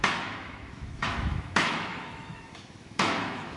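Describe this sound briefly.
Five sharp bangs, each ringing out briefly.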